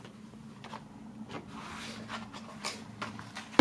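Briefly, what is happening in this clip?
Cardboard and plastic DVD box-set packaging being handled: a fold-out digipak folded shut and moved about. Light rustles and clicks, with several sharper knocks as it is set on the wooden tabletop.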